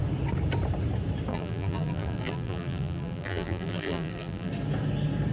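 Miniature-railway caboose rolling slowly along the track, with light clicking from its wheels and running gear and two sharper clicks about three and a half seconds in, over a low steady hum.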